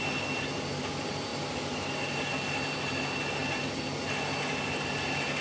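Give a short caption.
Sears Craftsman 10-inch direct-drive band saw running steadily: a constant hum with a faint high whine over it.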